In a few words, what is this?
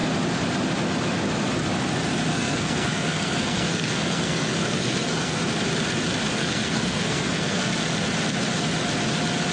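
machine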